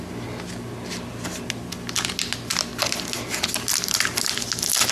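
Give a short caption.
Wrapper of a baseball card pack crinkling and tearing as it is opened by hand.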